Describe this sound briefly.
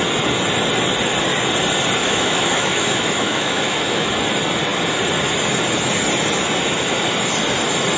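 Ocean surf breaking and washing up on a sandy beach: a steady rushing noise that swells a little now and then.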